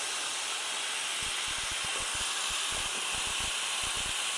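Cooked beans frying in hot olive oil in a skillet: a steady sizzling hiss. Soft, irregular low thuds join in about one and a half seconds in.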